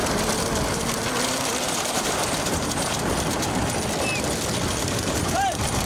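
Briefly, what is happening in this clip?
Many motorcycle engines running, with wind noise on the microphone.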